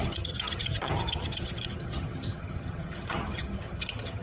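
Wood-handled pruning shears being handled, giving a run of light metallic clicks with a few louder clacks, over a faint low hum.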